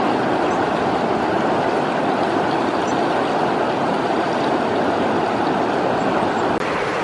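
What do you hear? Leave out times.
A river flowing.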